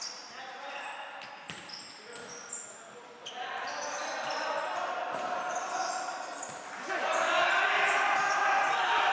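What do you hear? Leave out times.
A futsal ball being struck and bouncing on a wooden hall floor, echoing in a large sports hall, with voices talking and calling out over it.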